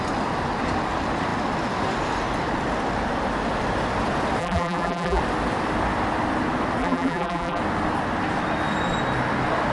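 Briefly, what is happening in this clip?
City street ambience: steady road traffic noise from passing cars and buses.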